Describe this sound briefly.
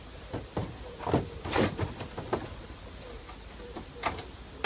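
Irregular knocks and clacks from the plastic panels of a Snap Lock chicken coop being handled as it is opened up to change the bedding.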